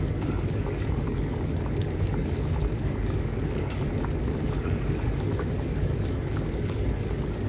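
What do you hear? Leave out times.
Pork belly and vegetable soup at a rolling boil in an open pot: steady bubbling.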